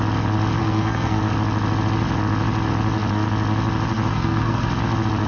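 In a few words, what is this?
outboard motor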